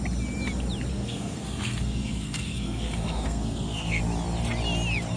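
Birds chirping: a string of short, high, falling chirps, several a second, over a steady low hum.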